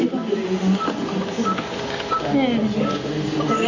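Newborn baby crying in short wails that glide up and down in pitch, with a short high beep repeating several times in the background.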